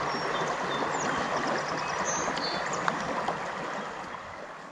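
Steady rush of river water with a few faint high bird chirps, fading out near the end.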